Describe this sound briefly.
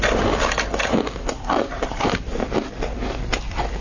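Close-miked biting and crunching of squeaky purple shaved-ice chunks, a dense unbroken run of crisp crunches and crackles.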